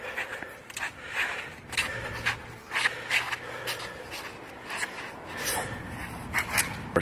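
Irregular short swishes and scuffs, roughly one a second, from a person moving through double-knife drills on a hard court surface.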